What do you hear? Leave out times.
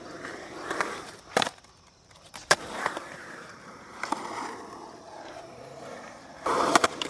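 Skateboard on concrete: urethane wheels rolling, broken by many sharp clacks of the board popping, landing and knocking against concrete ledges.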